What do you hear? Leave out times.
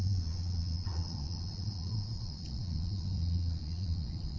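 A few faint scissor snips trimming loose fabric ends off a handmade fabric flower, over a steady high-pitched background drone and a low hum.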